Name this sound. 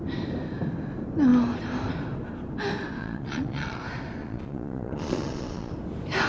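breathing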